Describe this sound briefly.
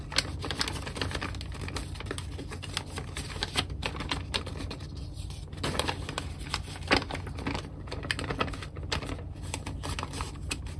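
Origami paper rustling and crinkling as hands fold and crease it, with irregular sharp crackles all through.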